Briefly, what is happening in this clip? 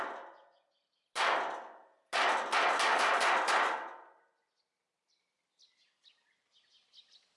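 A rusty sheet of scrap metal beaten rapidly with a metal rod: a loud, harsh clanging rattle in three bouts.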